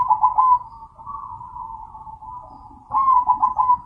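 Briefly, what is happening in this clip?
Crossbred zebra dove (perkutut) cooing.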